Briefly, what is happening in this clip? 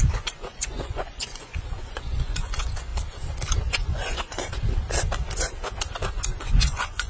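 Close-miked eating sounds: a person chewing and slurping, with many quick wet smacks and clicks.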